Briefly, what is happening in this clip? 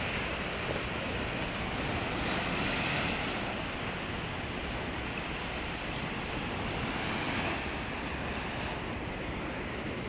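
Small lake waves breaking and washing up on a sandy shore.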